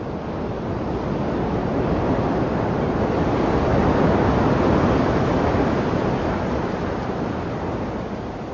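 Ocean surf: one wave swelling up over about five seconds, then washing back and fading.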